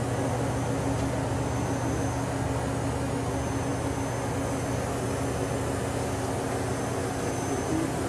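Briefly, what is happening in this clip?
Hurco BMC-20 CNC vertical machining center running its program cycle: a steady mechanical hum from the spindle and drives, with a faint high-pitched whine over it.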